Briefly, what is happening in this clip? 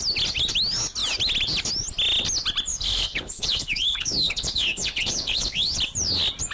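Cucak ijo (green leafbird) singing a varied run of trills, rapid repeated notes and short whistled slurs.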